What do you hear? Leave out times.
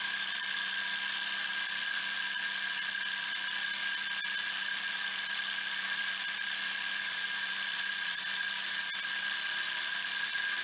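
A few light clicks as the miniature three-cylinder steam engine is handled.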